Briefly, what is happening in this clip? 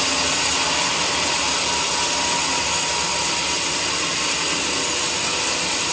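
Vertical band sawmill ripping a bayur log as the carriage feeds it through the blade.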